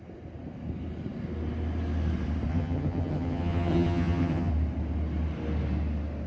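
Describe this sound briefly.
TransPennine Express Class 185 diesel multiple unit passing close along the platform.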